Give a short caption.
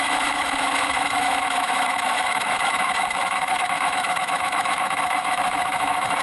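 T-Rex 550 RC helicopter's electric motor, gears and rotor whining steadily, heard from on board.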